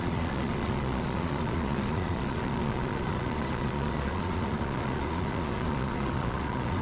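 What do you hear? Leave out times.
John Deere S780 combine running steadily while harvesting corn: a constant engine and threshing drone with several steady hums and whines layered over it.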